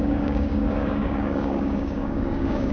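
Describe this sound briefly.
Engine running at a steady speed, a loud even drone with several held tones over a low rumble and wind noise.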